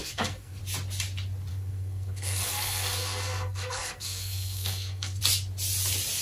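Felt-tip marker drawing lines along a ruler on brown pattern paper: a scratchy rubbing in several long strokes, broken by a few light clicks as the ruler is shifted. A steady low hum runs underneath.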